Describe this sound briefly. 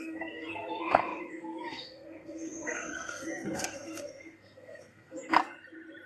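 A knife chopping raw chicken on a cutting board: a handful of sharp, irregularly spaced knocks.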